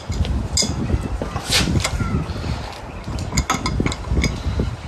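Adjustable wrench clinking against a rusty nut and the steel of an old metal shear as it is fitted onto the bolt: scattered light metallic clicks, a few of them close together a little under three and a half seconds in.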